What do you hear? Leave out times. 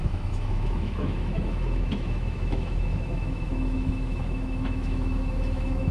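JCB backhoe loader's diesel engine running steadily at a construction site.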